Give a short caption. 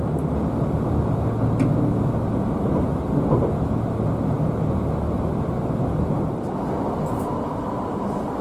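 Running noise of a Kintetsu 16200 series electric train heard inside its passenger cabin: a steady rumble of wheels on track.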